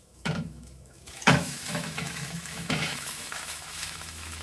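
Potato pie slid back into a hot nonstick frying pan and the pan set on the gas stove: a knock about half a second in, a sharper clatter of the pan about one and a half seconds in, then steady sizzling as the turned side starts to fry in the oil.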